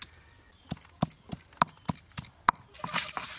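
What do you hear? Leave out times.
Fresh ginger being crushed on a stone grinding slab with a stone roller (shil-nora).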